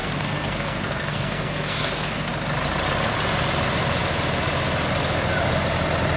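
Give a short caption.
Heavy diesel machinery running steadily, its engine note shifting a few times.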